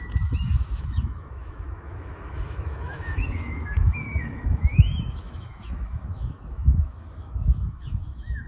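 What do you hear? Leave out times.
Garden birds chirping in short rising and falling calls, several times, over a low rumble with occasional dull thumps.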